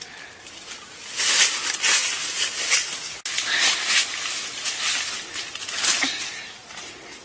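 Leaves and branches rustling in several short bursts as they are pulled and handled.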